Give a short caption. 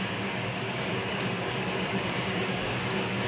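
Chef's knife chopping onion on a plastic cutting board: irregular knife strikes against the board, over a steady low hum.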